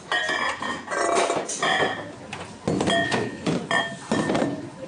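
Heavy ceramic bowls clinking and knocking against a metal steamer tray and a steel table as they are set down and moved: a quick, irregular series of sharp clinks, each with a brief ring.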